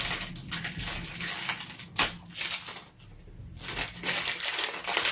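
Small plastic wrapper crinkling and rustling as it is pulled open by hand, with one sharp click about two seconds in, a brief lull, then more crinkling.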